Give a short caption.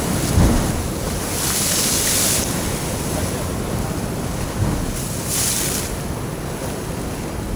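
Heavy sea waves surging and breaking into foam against the rocks and concrete at the foot of a seawall: a continuous rush of surf that swells and eases.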